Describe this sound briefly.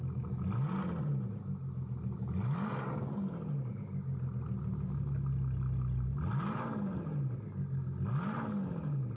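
Bentley Continental GT engine and exhaust being revved over and over.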